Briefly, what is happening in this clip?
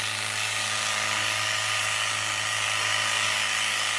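18-volt cordless battery-powered water pump switching on abruptly and running steadily with an even motor hum and whine. Its pressure-washer jet hisses as it sprays the fins of an air-conditioner evaporator coil.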